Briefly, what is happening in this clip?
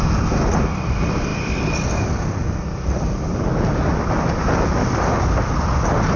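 Steady wind rumble buffeting the microphone of a camera riding on a moving scooter, with engine and road noise underneath.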